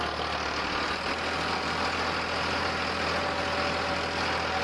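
Farmtrac 60 tractor's diesel engine running steadily under load, pulling a mounted disc plough through stubble and soil.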